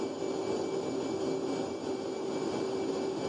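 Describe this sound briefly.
Steady in-flight cockpit noise of an F/A-18 Hornet: engine and airflow roar with a constant humming note and fainter high whines, unchanging throughout.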